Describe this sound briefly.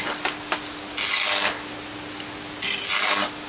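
Microwave-oven-transformer Jacob's ladder with MIG-wire electrodes.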